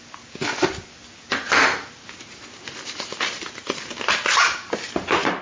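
Serrated kitchen knife slitting the seal stickers on a cardboard phone box: a few short scraping, tearing strokes, the loudest about one and a half seconds in, then several more in quick succession near the end.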